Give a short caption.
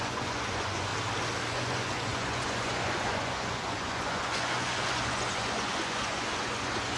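Creek running high: a steady rush of flowing water.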